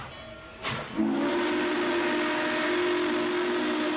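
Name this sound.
steam locomotive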